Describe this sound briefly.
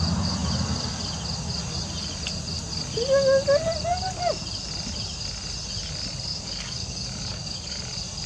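Night insects chirring in a steady, high, finely pulsing drone.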